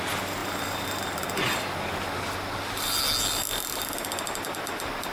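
Fishing reel clicking in a fast ratchet run, starting about two and a half seconds in, over a steady hiss, as a line with a large catfish on it is worked.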